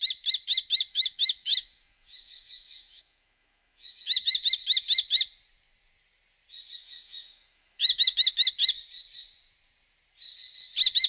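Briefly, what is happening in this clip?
Kestrel calling in rapid, high-pitched series.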